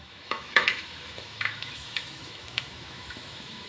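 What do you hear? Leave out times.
Cloves and green cardamom frying in hot ghee with a steady sizzle.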